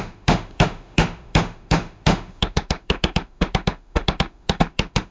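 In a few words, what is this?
mallet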